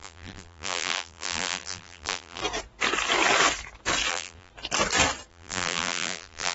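Clear plastic bags around model-kit parts runners crinkling faintly as hands lift and shuffle them, in short irregular rustles.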